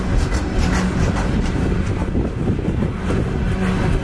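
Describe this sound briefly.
Freight cars rolling past: a steady rumble of steel wheels on rail, with repeated clicks as the wheel sets run over the track.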